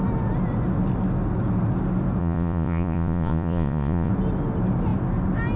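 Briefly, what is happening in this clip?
Steady, loud cabin noise of a Boeing 747-400 in flight: a constant drone of engines and airflow with a strong low hum. Faint, indistinct voices come through in the background.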